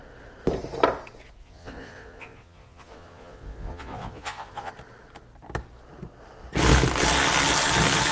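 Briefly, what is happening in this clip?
Light clicks and taps of metal parts being handled.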